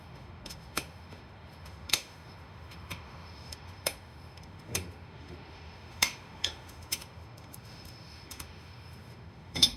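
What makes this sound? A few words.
hoof rasp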